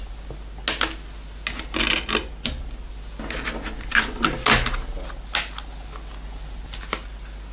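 Plastic CD jewel case handled on a wooden table: scraping and rubbing of the plastic and several sharp plastic clicks and snaps, the loudest about four and a half seconds in.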